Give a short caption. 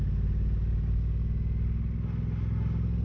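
Triumph Speed Twin 900's parallel-twin engine running under way, heard from the rider's position.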